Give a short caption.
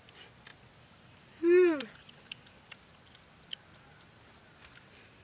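A boy's two short hummed "mm" sounds while eating wild berries, each falling in pitch.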